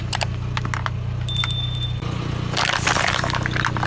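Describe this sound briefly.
A car tyre rolls slowly over plastic objects and crushes them, with several bursts of cracking, snapping and crunching plastic over the steady low hum of the car's idling engine.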